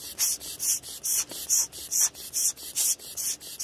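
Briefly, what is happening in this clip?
A brush scrubbing alcohol and flux residue off the ball side of a freshly reballed BGA graphics chip.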